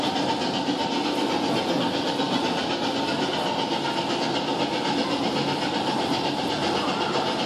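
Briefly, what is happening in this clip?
Steady steam-locomotive running sound, hiss and rail clatter, accompanying the SNCF 232 U 1 Hudson locomotive as its driving wheels and rods turn on rollers in its museum display; the sound is a played-back soundtrack, not live steam.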